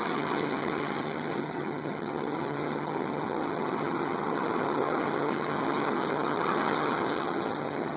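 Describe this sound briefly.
Heavy storm surf breaking and washing up a sandy beach.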